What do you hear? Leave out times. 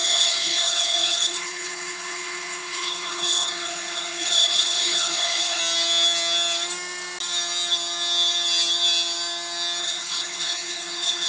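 Table saw running with a steady whine.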